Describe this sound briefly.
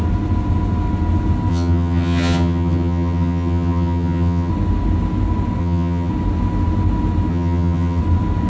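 Electric multiple-unit train standing still.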